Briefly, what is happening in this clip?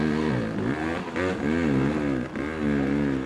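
Enduro dirt bike engines working up a muddy hill climb, the revs rising and falling again and again as the throttle is worked and the rear wheel searches for grip in the rut.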